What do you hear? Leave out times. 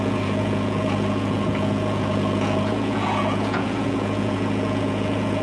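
Diesel engines of a JCB 3DX backhoe loader and a tractor running steadily while soil is loaded.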